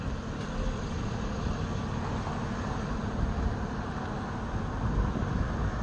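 Onewheel XR's single tyre rolling over textured concrete pavement: a steady low rumble of road noise.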